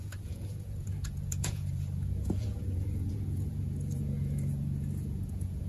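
A scatter of small sharp clicks and snips from hand tools working the end of an insulated antenna wire as it is cut and prepared for a trap, the loudest about one and a half seconds in. Under them, a low steady drone comes in after about a second and a half and fades near the end.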